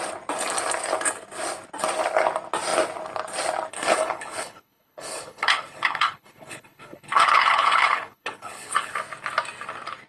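Metal spoon stirring crisp fried macaroni chips in a stainless steel bowl: the hard pieces clatter against the steel while the spoon scrapes the bowl. After a brief silent break about five seconds in, the chips clatter out of the bowl onto a plate as they are tipped and spooned out.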